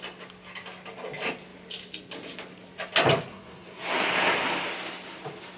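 Clicks and rattles of the wire-mesh door on a ticket drum being unlatched, with a sharp clack about three seconds in as it opens, then a rustle of folded paper tickets as a hand rummages inside the drum to draw one.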